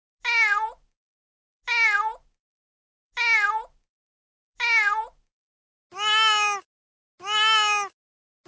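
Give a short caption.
Recorded domestic cat meows played back over and over.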